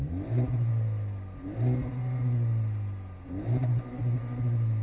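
Turbocharged four-cylinder hot-hatch engine blipped three times from idle through its exhaust. Each rev climbs quickly, holds a steady high note for about a second, then drops back.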